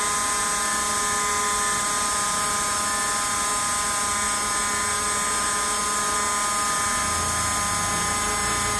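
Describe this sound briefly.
Small CNC router carving a block of white foam, its spindle whining steadily with several fixed tones.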